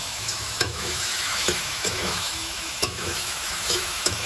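Pork pieces frying and sizzling in oil in a steel kadai as a metal spatula stirs them through the masala. The spatula scrapes the pan and clicks sharply against it about once a second.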